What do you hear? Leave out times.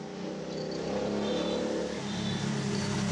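A motor vehicle passes.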